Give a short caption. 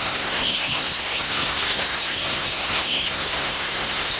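DeWalt angle grinder with an abrasive disc grinding weld beads flush on a steel patch panel.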